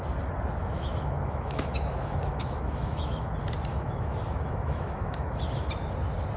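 Steady low outdoor rumble with small birds chirping now and then, and a few faint clicks.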